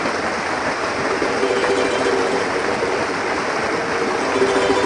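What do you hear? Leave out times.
Steady rush of a large waterfall pouring water, heavy and unbroken throughout.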